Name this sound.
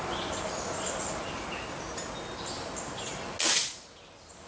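air rifle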